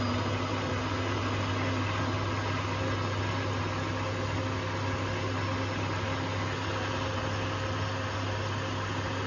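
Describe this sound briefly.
Kenwood Blend-Xtract jug blender running steadily as it purées strawberries, watermelon and milk into a smoothie.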